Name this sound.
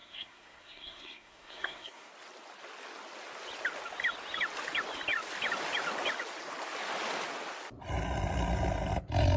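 animals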